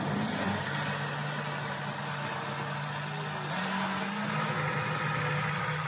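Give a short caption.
JTC OmniBlend V high-speed blender running, crushing frozen raspberries, sprouted oats and buckwheat with water into a smoothie. A loud, steady motor whir whose hum shifts in pitch a few times as the mix turns smooth.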